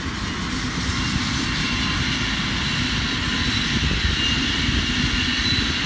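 SBB passenger train hauled by an Re 460 electric locomotive passing by, a steady rumble of wheels on rails with a faint high whine above it.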